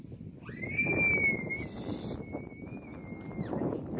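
One long, high, steady whistle of about three seconds that rises sharply at the start and drops away at the end, with a brief hiss partway through.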